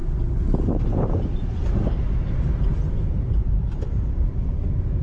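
Car being driven: a steady low rumble of engine and road noise, with a few brief louder sounds about a second in.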